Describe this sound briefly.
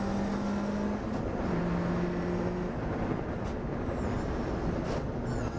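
Classic racing car's engine heard from inside the cockpit under hard driving.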